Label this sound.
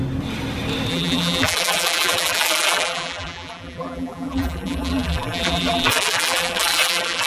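impact wrench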